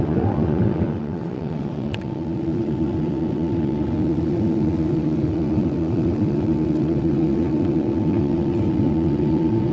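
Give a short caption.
Airbus A380 jet engines and airflow heard inside the passenger cabin while climbing out: a steady rush with a strong low hum and a fainter higher tone.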